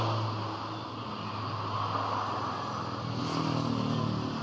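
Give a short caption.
A vehicle engine running.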